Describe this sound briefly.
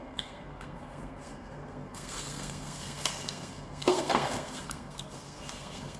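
Close-miked eating sounds of a person chewing beef noodle soup.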